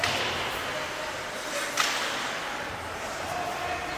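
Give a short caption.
Ice hockey rink sound: scattered crowd chatter, with several sharp clacks of sticks and puck on the ice and boards.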